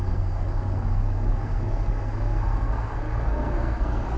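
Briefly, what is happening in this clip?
Road traffic going past.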